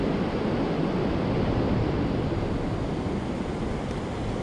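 Steady rushing noise of wind on the microphone mixed with fast-moving river water.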